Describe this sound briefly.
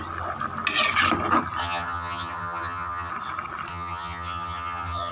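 Metal spoon stirring wet, shredded bamboo shoots in coconut milk in a metal pot, scraping and knocking against the pot.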